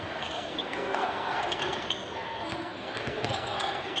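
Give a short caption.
Basketball game sound in a gymnasium: a ball bouncing on the hardwood court amid a crowd's voices.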